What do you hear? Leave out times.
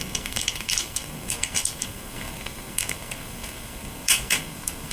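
Small plastic clicks and taps from handling miniature dolls and their clip-on plastic dresses, scattered irregularly.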